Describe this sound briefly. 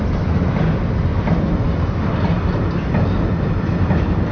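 Freight train rolling past: a steady, loud rumble of wagons with many wheel clicks over the rail joints.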